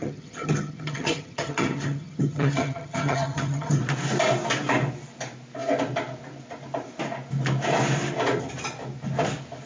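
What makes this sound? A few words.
belt sander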